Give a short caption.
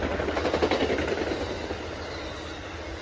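Amtrak Northeast Regional passenger coaches rolling past at speed.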